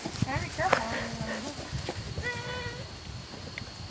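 German shepherd puppies playing at close range: short high-pitched whimpers about half a second and a second in, and a steadier whine near three seconds in, over rustling and bumping noise.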